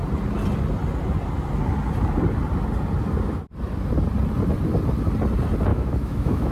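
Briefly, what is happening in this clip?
Street traffic: trucks and other vehicles running past with a steady low engine rumble.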